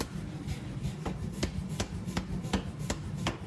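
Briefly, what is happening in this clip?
Power forging hammer pounding a red-hot steel piece on its anvil in a rapid, even series of heavy blows, over the machine's steady low drone.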